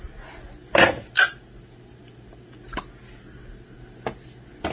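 Two sharp clicks about half a second apart, then a few fainter ticks and taps, from small hard objects such as a comb or product container being handled.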